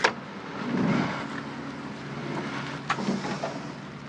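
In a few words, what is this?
rummaging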